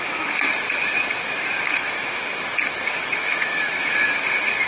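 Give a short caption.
Sped-up room sound from the painting session: a steady high-pitched whine with scattered sharp clicks and squeaks.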